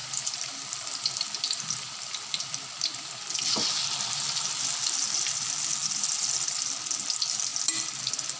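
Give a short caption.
Marinated chicken pieces deep-frying in hot oil in a wok.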